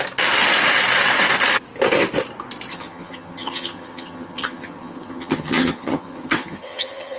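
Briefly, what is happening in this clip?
Ice cubes being cracked out of a plastic ice tray and tipped into a plastic storage bin.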